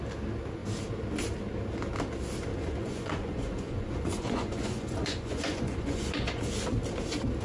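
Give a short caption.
Small scattered clicks, taps and rubbing as an inlay strip is slid along and pressed into the groove of an aluminium stair nosing by hand.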